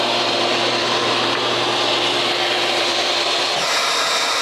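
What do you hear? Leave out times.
A table saw runs and cuts along the wooden roost bars, its blade set at an angle to round off their edges.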